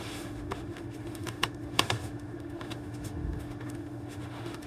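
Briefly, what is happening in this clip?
Sulcata and Russian tortoises biting and tearing curly kale leaves.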